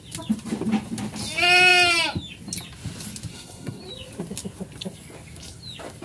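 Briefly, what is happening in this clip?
Goats bleating in a wooden pen.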